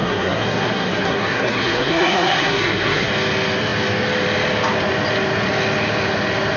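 Compact loader's engine running steadily at a constant speed, heard from the operator's seat, with a steady whine on top.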